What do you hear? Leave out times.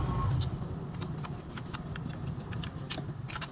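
Irregular light clicks and taps of a small screwdriver and handled parts against the plastic gearbox housing of a toy RC bulldozer being taken apart.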